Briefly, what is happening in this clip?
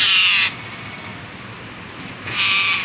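Caged parakeet giving harsh screeching calls: two loud ones close together.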